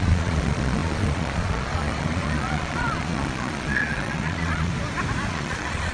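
Beach ambience: a steady rumble of wind on the microphone and breaking surf, with faint distant voices and calls from people on the beach.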